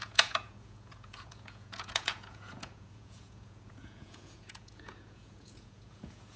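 Handling noise from a 1:18 diecast model car being turned in the hands with its doors opened: scattered light clicks and knocks. The sharpest click comes under half a second in, with a few more about two seconds in.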